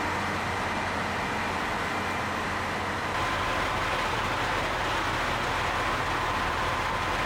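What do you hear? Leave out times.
Steady engine hum of trains idling at a station platform, with station background noise.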